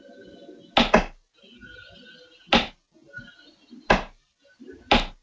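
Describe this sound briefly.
About six sharp computer mouse clicks.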